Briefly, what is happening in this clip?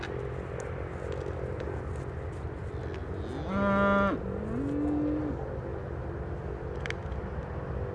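Scottish Highland cattle mooing.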